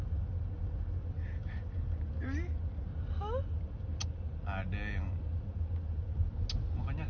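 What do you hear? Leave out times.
Steady low rumble of a car, heard from inside its cabin.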